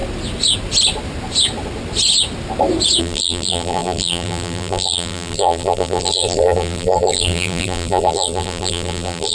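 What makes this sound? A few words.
sparrow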